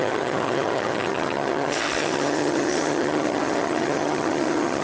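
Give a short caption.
TGV Réseau power car moving off slowly along the platform. Its traction equipment hums.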